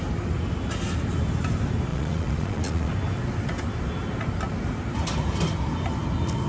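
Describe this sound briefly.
Stuffed paratha frying in butter on a large flat griddle, sizzling, with a steel spatula scraping and tapping on the griddle now and then. A steady rumble of road traffic runs underneath.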